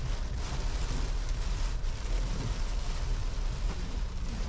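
Heavy rain drumming steadily on a Mahindra Bolero's body and windscreen, heard from inside the cabin, over the low rumble of the vehicle driving.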